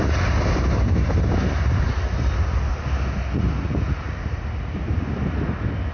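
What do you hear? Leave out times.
BAe 146-200 jet's four Lycoming ALF502 turbofan engines at takeoff power as the airliner rolls past and climbs away.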